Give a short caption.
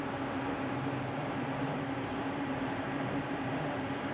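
Spindle of a hand-built CNC router running steadily as its bit cuts through a foam block. A constant hum with one strong tone over an even hiss, without letup.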